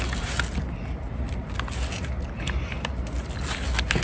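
Scattered small clicks and light crackling from hands handling the salmon and its packaging, over a low steady rumble.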